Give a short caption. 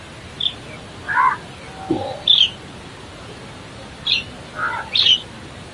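Scattered short bird chirps.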